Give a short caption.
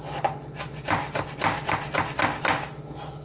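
Kitchen knife chopping on a cutting board.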